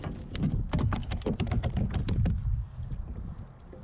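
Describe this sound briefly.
Wind buffeting the microphone.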